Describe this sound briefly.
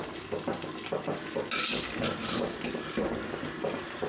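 Metal skimmer ladle scraping and knocking against a clay pot and a steel plate as boiled tapioca chunks are scooped out of their cooking water and tipped onto the plate.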